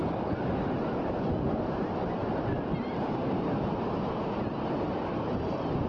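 Loud, steady roar of wind buffeting the microphone, mixed with the wash of breaking surf.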